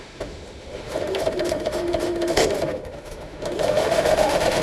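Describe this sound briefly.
Sailrite Ultrafeed walking-foot sewing machine stitching a zipper onto vinyl mesh fabric.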